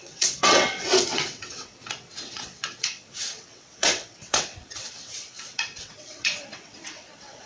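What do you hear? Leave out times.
Steel parts of a homemade drill press's chuck assembly knocking and clinking against each other as they are fitted together by hand, in scattered sharp clicks and knocks.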